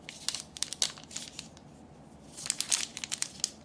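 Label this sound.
candy wrapper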